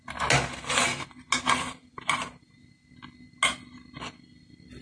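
Metal knife scraping against a stainless-steel idli plate in several short strokes, loosening steamed rava idlis from the moulds, then a single sharp metal clink about three and a half seconds in.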